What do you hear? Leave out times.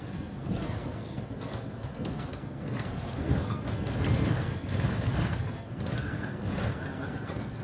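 Mercedes-Benz Citaro O530 II city bus heard from inside while driving.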